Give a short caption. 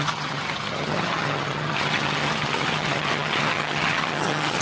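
Toyota Land Cruiser's engine running as it drives slowly in steady rain, the rain hissing over everything.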